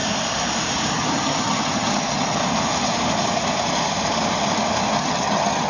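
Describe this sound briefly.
Let L-410UVP-E9 Turbolet's twin Walter M601E turboprop engines running as the aircraft taxis: a steady propeller drone under a high turbine whine.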